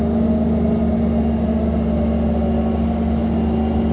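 Doosan DX140 excavator's diesel engine running steadily under load as the machine climbs a steep slope, a test of whether the newly adjusted drive now pulls strongly.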